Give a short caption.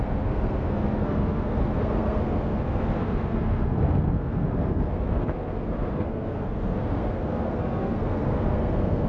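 Yamaha FZ-07 parallel-twin engine running under way with heavy wind rush on the helmet-mounted microphone.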